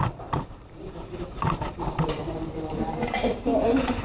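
Cutlery clinking and scraping on dinner plates during a meal, with a few sharp clinks, the clearest about a second and a half and two seconds in.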